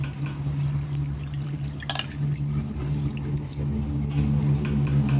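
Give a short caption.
Water pouring steadily from a hose onto a plastic cutting board while catfish are cleaned and cut.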